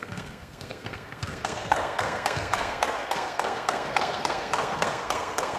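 Basketballs being dribbled on a gym floor: quick repeated bounces, about three a second, growing louder and busier about one and a half seconds in.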